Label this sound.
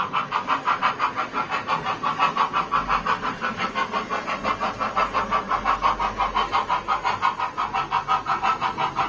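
model train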